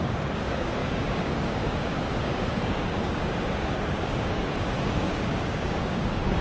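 Floodwater rushing through a dam outflow: a steady, unbroken rush of water.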